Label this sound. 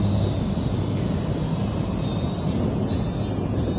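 cicada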